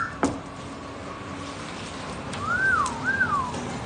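Whistled notes: a short gliding whistle at the start, then two arched notes near the end, each rising and then falling. A single sharp click comes about half a second in.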